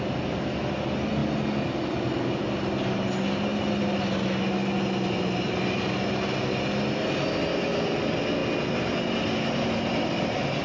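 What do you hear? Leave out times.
Slow road traffic on a steep hairpin bend: heavy trucks' diesel engines running under load through the turn, their pitch rising and falling slowly, with cars and motorbikes passing.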